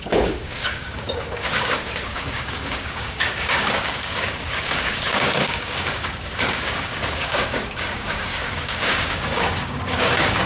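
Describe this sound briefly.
Plastic wrapping and cardboard rustling and crackling as a welded steel yoke foot is pulled from its box and unwrapped.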